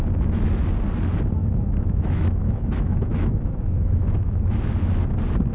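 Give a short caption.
Wind buffeting the microphone over the steady low rumble of a water taxi running at speed, with its engines and wake.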